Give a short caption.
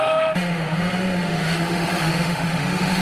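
Several two-stroke underbone race motorcycles running hard, their engine notes climbing and dropping with throttle and gear changes as they pass.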